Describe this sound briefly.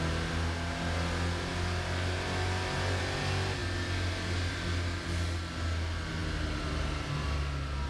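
A 1979 Chrysler Cordoba's 360 V8 running under load on a chassis dyno, heard from inside the car.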